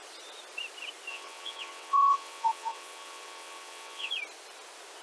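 Northern mockingbird singing: a string of short, varied phrases, with high chirps, then a clear whistled note about one and a half seconds in, the loudest, then two short lower notes and another pair of quick chirps near the end. A faint steady hiss lies under it.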